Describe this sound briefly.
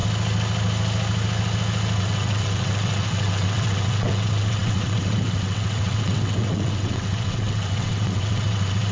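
Volkswagen New Beetle engine idling steadily with the hood open.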